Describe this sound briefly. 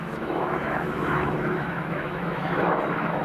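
Small military helicopter circling overhead: a steady drone of rotor and engine that swells and fades with a pulsing beat as it passes closest.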